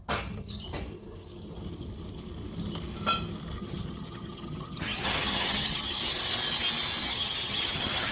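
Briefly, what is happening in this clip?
Fuel poured from a plastic jerrycan through a cut-off plastic bottle used as a funnel into a tractor's fuel tank.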